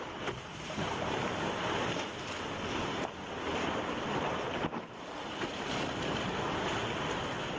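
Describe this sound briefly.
Steady rush of breaking surf and churning sea water around the kayak and the rocks, with wind buffeting the microphone. The rush dips briefly a few times.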